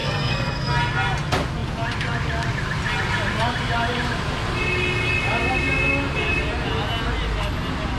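Busy city street traffic: a steady low engine rumble with vehicle horns sounding several times, one held for about two seconds past the middle, and the voices of people around.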